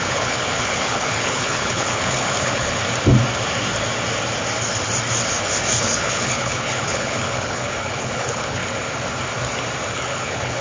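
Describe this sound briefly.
Model freight train rolling along layout track: a steady whir of wheels running on the rails.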